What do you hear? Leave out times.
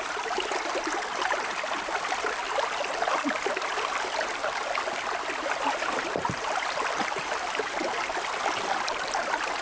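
Shallow stream rippling and trickling over rocks, a steady babble of running water, with a few brief small splashes or knocks now and then.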